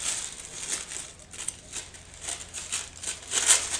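Thin collage paper being torn and crinkled by hand, in a series of short, irregular ripping and rustling sounds.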